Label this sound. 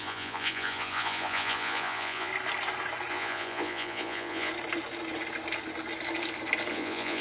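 pouring water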